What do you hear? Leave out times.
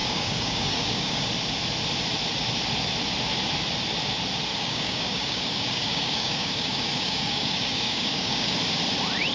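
Alcohol-burning super modified pulling tractor engine running with a loud turbocharger whine.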